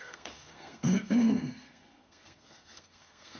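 A person clearing their throat once, about a second in.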